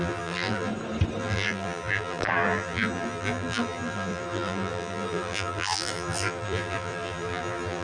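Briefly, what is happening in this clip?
A metal spoon scraping and clicking against a paper food wrapper as fried rice is scooped up and eaten, with chewing and the crunch of a cracker. Scattered short clicks and scrapes.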